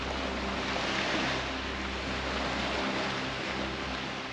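Sea waves washing in and ebbing, swelling about a second in and again near the end. A steady low motor hum, like a boat engine, runs underneath.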